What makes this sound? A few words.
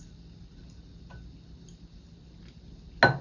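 spoon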